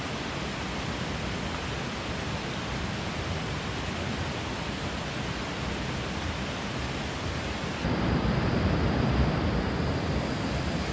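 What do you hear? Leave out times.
Steady rush of flowing river water with no other sound standing out.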